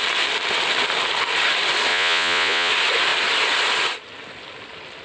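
Water poured into a hot kadai of frying onion, egg and spice masala, sizzling in a loud, steady hiss. The sizzle cuts off abruptly about four seconds in, leaving a much fainter hiss.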